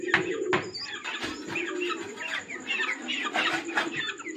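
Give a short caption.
Domestic fancy pigeons (masakali and siraji) cooing continuously, with many short high chirps mixed in.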